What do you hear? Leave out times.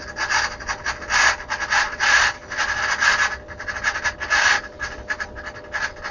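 Servo-driven variac in a 1990 Dactron Auto STAC ST1000W AC voltage regulator.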